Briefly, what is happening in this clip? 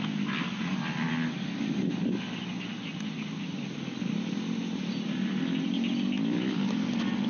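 A small engine running.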